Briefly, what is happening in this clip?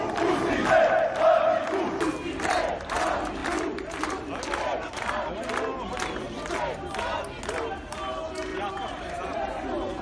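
A large crowd of marchers chanting together in a loud, sustained unison.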